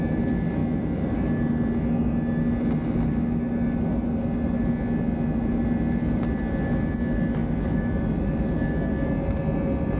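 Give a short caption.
Airbus A320-200's twin jet engines at takeoff power, heard inside the cabin over the wing: a loud steady rush with several steady whining tones through the takeoff roll and liftoff.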